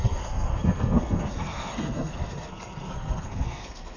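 Wind rumbling and buffeting over the microphone of a camera carried on a moving bicycle, with the ride's road rumble mixed in, easing off a little toward the end.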